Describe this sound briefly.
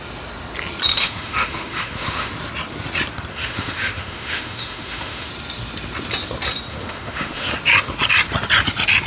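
Dogs moving about and breathing close by.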